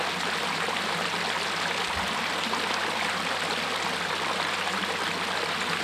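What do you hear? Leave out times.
Small waterfall pouring over a rock ledge into a pool: a steady rush and splash of water.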